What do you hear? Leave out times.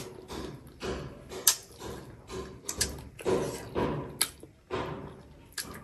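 Close-miked eating sounds of a person chewing rice and chicken eaten by hand.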